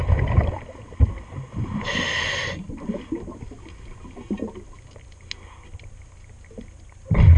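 A diver's breathing regulator underwater: a burst of exhaled bubbles rumbling low, then a short hissing inhalation about two seconds in, with faint clicks and knocks in between.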